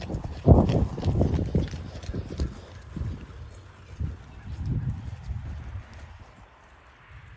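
Footsteps on grass and the thumps of a hand-held phone while walking, loudest about half a second in, easing off and stopping near the end.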